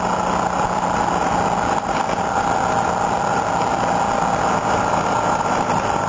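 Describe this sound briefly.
Motorcycle engine running steadily under way, over a steady rush of wind and road noise.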